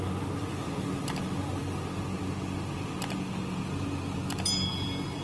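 Kubota DC70 combine harvester's diesel engine running steadily under load while it cuts and threshes rice. There are a few faint clicks, and a short bright ding about four and a half seconds in.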